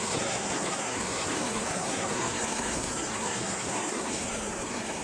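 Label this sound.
stream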